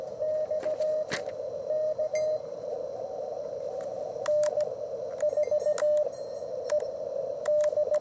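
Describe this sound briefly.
Morse code (CW) from an Elecraft KX3 transceiver: a single mid-pitched tone keyed on and off in dots and dashes, over a narrow band of receiver hiss with scattered faint clicks. It is a contact exchange in which a 559 signal report is sent.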